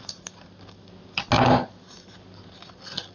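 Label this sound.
scissors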